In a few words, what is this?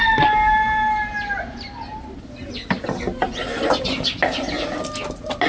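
rooster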